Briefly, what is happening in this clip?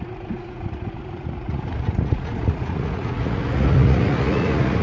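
Road traffic on a busy main road driving over a railway level crossing just after the barriers rise: cars, a van and lorries passing close by one after another, their engine and tyre noise swelling and fading.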